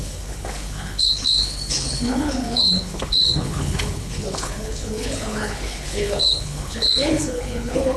Casa de Gustavo, Montevideo, Uruguay - grillo en casa
after a short state of uncertainty the cricket carries on with it´s concert and the family is preparing dinner